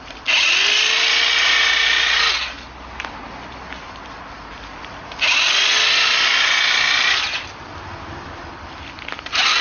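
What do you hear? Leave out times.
Corded electric pole cutter cutting overhead branches.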